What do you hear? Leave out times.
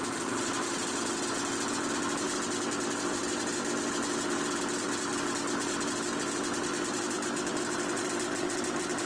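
An old Polaris snowmobile's two-stroke engine idles in extreme cold (−30 °C) just after a cold start.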